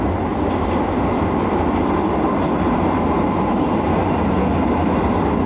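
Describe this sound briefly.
Alstom Citadis low-floor tram running past on street track: a steady rumble of wheels and motors.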